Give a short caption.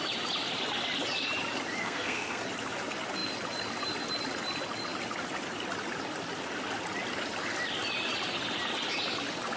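Steady rush of a flowing stream with birds chirping over it.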